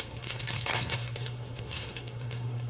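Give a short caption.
Crinkling and tearing of a Magic: The Gathering booster pack's foil wrapper as it is opened.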